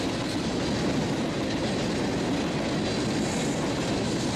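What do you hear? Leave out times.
Union Pacific coal train's loaded open-top hopper cars rolling steadily past close by: a continuous rumble and clatter of steel wheels on the rail.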